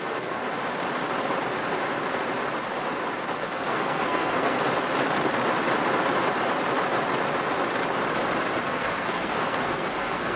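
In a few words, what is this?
rain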